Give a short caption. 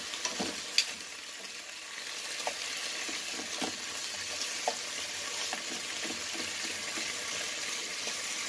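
Marinated pork chops sizzling in a nonstick frying pan with no oil added, a steady high hiss.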